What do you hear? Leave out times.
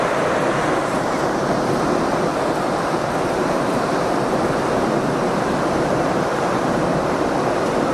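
Steady rushing noise of a car ferry under way, heard from its open top deck, even and unbroken throughout.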